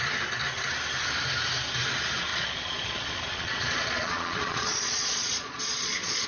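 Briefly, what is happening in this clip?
Hand-held turning tool scraping into a spinning wooden blank on a lathe, a rough hiss of shavings being cut.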